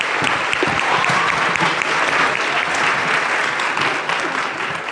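Large audience giving a standing ovation: dense clapping with a few cheers, dying down near the end.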